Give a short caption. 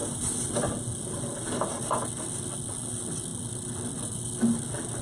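A few light clicks and knocks, irregularly spaced, from a wooden monogram door hanger being handled and hung on a door, over a faint steady hum.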